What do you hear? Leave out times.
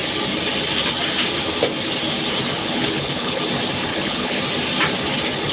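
Shrimp frying in oil in a metal wok: a steady sizzling hiss, with occasional light clicks of a metal spatula against the wok as they are stirred.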